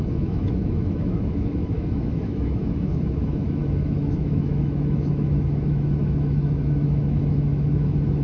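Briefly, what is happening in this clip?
Cabin noise inside a taxiing Boeing 737-800, its CFM56-7B engines at low taxi power giving a steady hum over a rumble.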